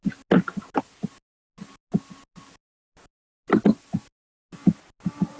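Scattered short clicks and soft knocks, a few in quick pairs, typical of mouse and keyboard handling at a computer desk. Near the end a faint steady tone begins.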